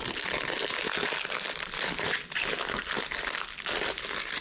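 Clear plastic packaging crinkling as a rolled, plastic-wrapped diamond painting canvas is handled and turned over in the hands, a dense run of quick irregular crackles.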